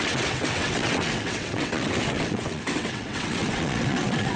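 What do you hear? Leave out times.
An old intercity passenger train running along the track, heard from an open coach door: a steady loud rumble of wheels on the rails crowded with rapid clickety-clack clicks.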